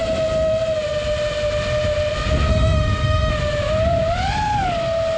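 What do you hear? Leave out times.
FPV quadcopter's brushless motors whining steadily, the pitch swooping up and down several times as the throttle changes.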